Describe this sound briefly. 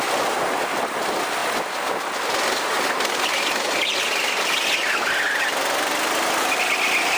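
Go-kart running at speed on a track: steady, loud engine and rushing noise.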